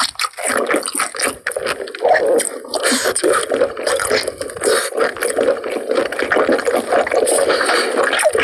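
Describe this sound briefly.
Close-miked wet chewing of cooked octopus tentacle: a dense stream of small, sticky smacking clicks, broken by a few brief pauses.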